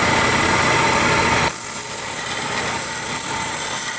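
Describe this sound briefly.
Belt sander running with a Delrin screwdriver-handle scale being sanded on the belt.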